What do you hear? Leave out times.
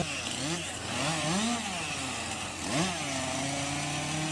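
Gas chainsaws cutting through large tree trunks, the engines held under load with their pitch wavering as the chain bites.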